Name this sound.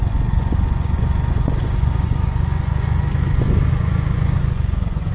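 motorcycle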